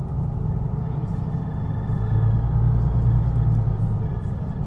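MAN NG 313 articulated bus's diesel engine running with a low drone. The drone grows louder about two seconds in and eases off again near the end, as when the bus pulls away under power.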